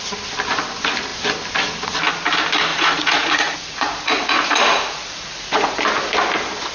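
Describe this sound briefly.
Handling noise from assembling a cat tree: sisal-rope posts twisted onto their threaded fittings and plush-covered parts fitted together, making bursts of creaking squeaks, scraping and small clicks and knocks with short pauses between.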